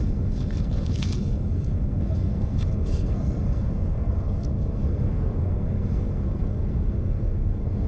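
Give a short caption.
Steady low rumble of wind buffeting the microphone on an open beach, with short scrapes and clicks now and then.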